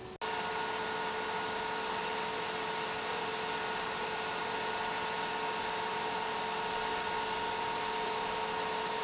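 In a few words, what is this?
machinery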